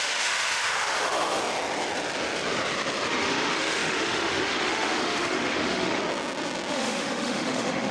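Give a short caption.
Eurofighter Typhoon's twin EJ200 turbofan engines at full power in afterburner, a loud jet noise that falls in pitch as the jet passes on take-off and climbs away.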